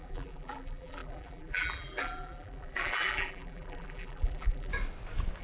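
A stainless-steel ladle clinks against a steel pot and small steel bowls as crab curry is served, with light scraping taps throughout. Two louder clanks come about two and a half and nearly three seconds in, and the first rings briefly.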